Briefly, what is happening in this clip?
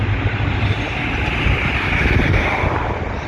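EMD diesel-electric locomotive running light and moving slowly toward the listener.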